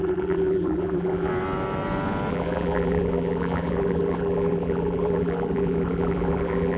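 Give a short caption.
1000cc Honda superbike's inline-four engine running hard at high revs under racing load, heard from an on-board camera. The pitch holds high and wavers, dipping and recovering a few times as the rider works the throttle and gears.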